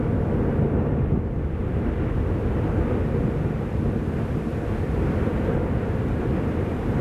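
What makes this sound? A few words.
volcano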